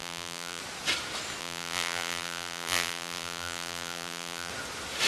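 White-tailed deer stepping in dry fallen leaves, a few separate rustles, then bounding off through the leaves about four and a half seconds in with a louder run of crunching and rustling.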